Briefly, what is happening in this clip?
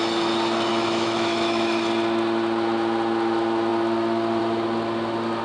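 Hydraulic scrap metal baler with a 37 kW electric motor and hydraulic pump running with a steady hum.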